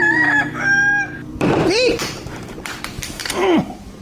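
Chickens calling: a rooster crowing, held and then falling in pitch, followed by a loud squawk at about two seconds and a short falling call near the end.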